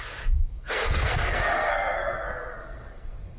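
A person taking a deep breath in, then letting it out in one long, loud exhale that fades away over about two seconds.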